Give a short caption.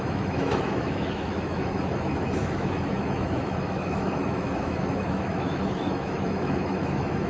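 Large Kirloskar centre lathe running, its motor and headstock gearing giving a steady, unchanging mechanical hum, with a few faint clicks.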